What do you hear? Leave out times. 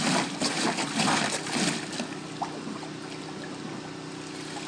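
Malamute splashing about in the shallow water of a plastic kiddie pool.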